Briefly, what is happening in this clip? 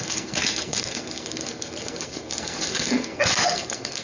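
Plastic bubble wrap crinkling and rustling as a cat paws at it, with scattered sharp crackles.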